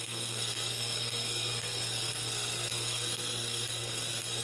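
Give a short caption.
Homemade spark-erosion (EDM) machine at work.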